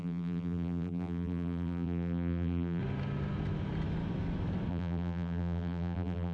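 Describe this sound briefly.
Snowmobile engine running while riding.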